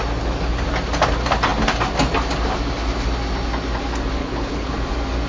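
Scattered light clicks and knocks of battery cables, terminals and tools being handled, over a steady low hum.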